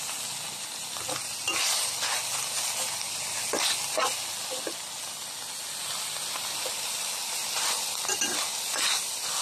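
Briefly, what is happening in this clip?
Minced beef and holy basil leaves sizzling in a steel wok as a metal spatula stir-fries them. The spatula scrapes and knocks against the wok several times.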